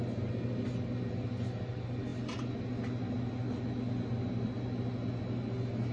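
Steady low mechanical hum with a few faint ticks; shortly before the end it cuts to a deeper low rumble.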